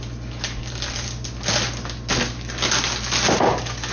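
Plastic zip-top freezer bags crinkling and rustling as they are picked up and moved. Irregular soft crackles are punctuated by a few louder rustles.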